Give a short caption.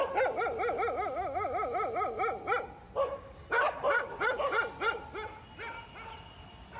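Dogs barking in repeated short barks.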